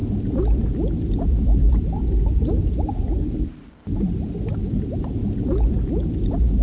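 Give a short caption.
Underwater bubbling and gurgling ambience, low in pitch with a crackling texture.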